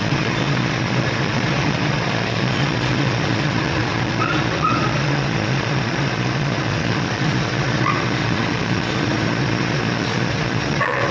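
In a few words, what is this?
dog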